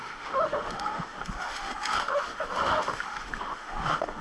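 Lagoon water sloshing and splashing right at the microphone as a person wades and works in shallow water, with irregular small splashes throughout.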